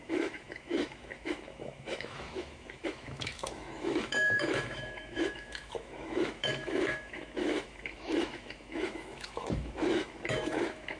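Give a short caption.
Close-up chewing and crunching of cereal in milk, mixed with a metal spoon clinking and scraping against the bowl.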